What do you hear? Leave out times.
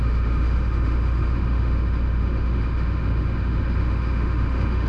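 Cab interior sound of a Chenglong 375 truck's diesel engine running steadily under way, heard from the driver's seat.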